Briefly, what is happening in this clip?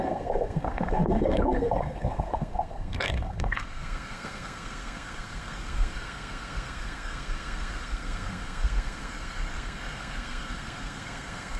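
Water at a waterfall pool, heard close up: sloshing and gurgling around a camera dipped under the surface, a steady rush of falling water, and a few loud spells of churning white water.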